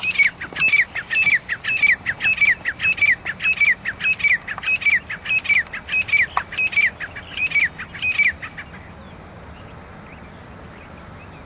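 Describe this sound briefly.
Grey francolin calling.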